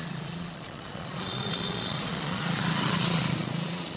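Street traffic of cars and auto-rickshaws going by, engines running steadily. One vehicle passes close and is loudest about three seconds in.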